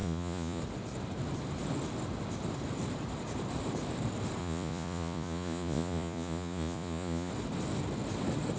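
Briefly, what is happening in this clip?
Car driving at road speed, heard from inside the cabin.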